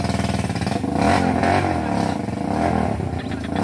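Motorcycle engine revving hard under load on a steep climb, its pitch rising and falling as the throttle works. A brief rattle of clattering comes near the end.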